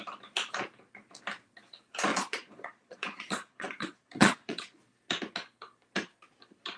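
Metal sockets clacking and rattling in a molded tool-set case as a tightly held 22 mm socket is tugged and worked at, in a run of short, sharp knocks, the loudest about four and a half seconds in.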